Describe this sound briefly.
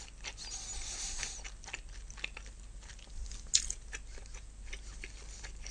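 A person chewing and crunching food close to a phone microphone, faint, with many small clicks.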